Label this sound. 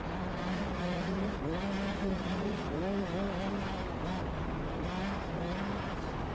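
engine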